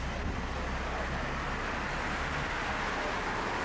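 Steady road traffic noise: a continuous rumble and hiss of vehicles on the street.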